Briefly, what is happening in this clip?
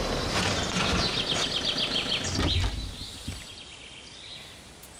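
Birds chirping over outdoor ambience.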